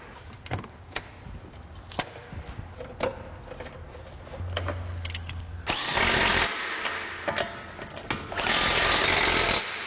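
Impact wrench hammering the wheel's lug nuts tight in short bursts from about the middle on, the second burst the longest and the loudest thing here. Before that, a scatter of sharp clicks and taps.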